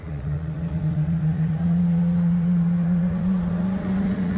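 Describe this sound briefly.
Car engine revved hard and held at high revs through a burnout, spinning the tires.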